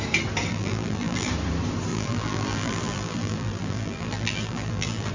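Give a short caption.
Metal spoon scraping and clinking against a large ceramic platter, gathering the last grains of rice.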